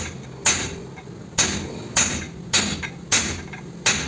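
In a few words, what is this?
hammer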